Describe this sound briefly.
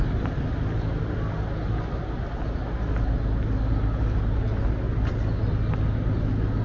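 Steady city-street ambience: a continuous rumble of traffic on the road alongside, with faint voices mixed in.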